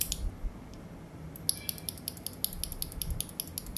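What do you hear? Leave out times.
A loose mechanical keyboard switch pressed rapidly between finger and thumb.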